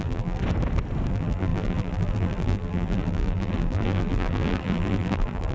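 Wind buffeting the camera microphone: a loud, steady low rumble broken by irregular crackles.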